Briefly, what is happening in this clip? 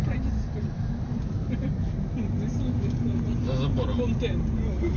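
Car driving along a gravel dirt track, heard from inside: steady loud low rumble of engine and tyres on loose stones, with scattered light clicks.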